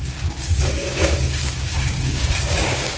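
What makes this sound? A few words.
plastic gloves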